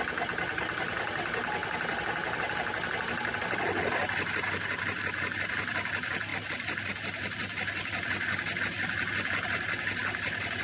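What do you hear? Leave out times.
Metal lathe running steadily.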